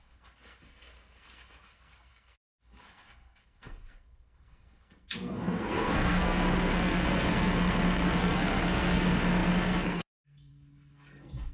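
Shopsmith lathe running at speed with a bowl blank spinning: a loud steady hum under a rushing noise. It starts with a click about five seconds in and cuts off suddenly about five seconds later, followed by a quieter hum. Before it, only faint rustling.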